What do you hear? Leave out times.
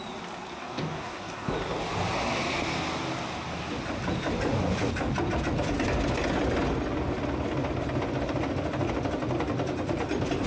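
ALCO RS-1 diesel-electric locomotive, with its six-cylinder turbocharged ALCO 539 engine, running with a steady low rumble.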